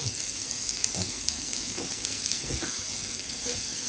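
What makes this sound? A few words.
sizzling meat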